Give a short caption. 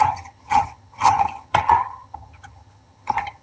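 A large kitchen knife slicing bok choy thinly on a wooden cutting board.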